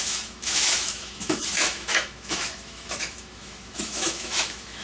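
Crinkling and rustling of white packing material being handled inside a cardboard produce box, in a string of separate bursts, with a couple of light knocks about one and a half seconds in.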